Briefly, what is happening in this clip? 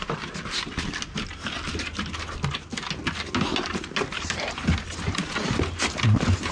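Dogs chewing and crunching raw chicken heads: a run of irregular wet cracks and clicks as the bones and beaks break.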